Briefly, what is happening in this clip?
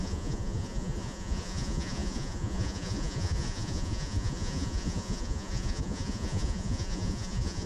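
Severe thunderstorm wind and heavy wind-driven rain beating steadily on a car, heard from inside, with a constant deep rumble of wind buffeting.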